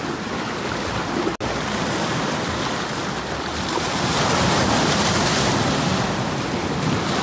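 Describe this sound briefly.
Sea waves breaking and washing over shoreline rocks.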